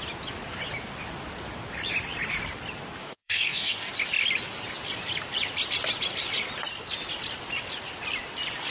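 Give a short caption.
Many small birds chirping in quick, short notes.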